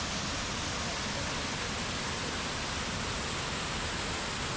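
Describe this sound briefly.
Small waterfall pouring over a rock ledge into a creek: a steady, even rush of water with no break.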